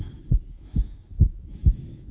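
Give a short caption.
A human heartbeat heard through a stethoscope pressed to the chest.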